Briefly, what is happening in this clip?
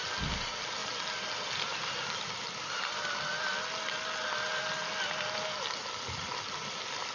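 Pork tenderloins sizzling as they sear in hot oil in an enameled cast-iron Dutch oven, a steady sizzle that holds at an even level throughout.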